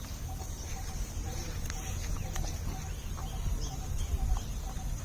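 A bird repeating one short, low note about twice a second over a steady low rumble, with a few light clicks from a dog chewing a rubber garden hose.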